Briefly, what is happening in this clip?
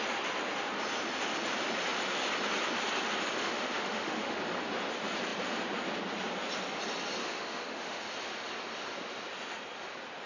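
Freight train of flatcars loaded with steel pipe rolling past: a steady rush of steel wheels on rail with repeated clacks as the trucks pass. Short high-pitched wheel squeals come now and then.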